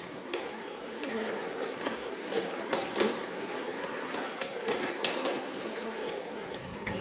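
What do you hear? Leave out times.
Irregular metallic clinks and knocks as a steel pipe section is handled and seated in a lathe's four-jaw chuck, over a faint steady hum.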